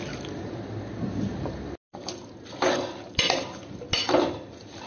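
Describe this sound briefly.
Chopped onion, tomato and green chilli sizzling in oil in a stainless steel pot, with a spatula scraping and clicking against the pan.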